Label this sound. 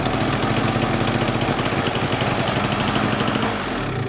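scooter engine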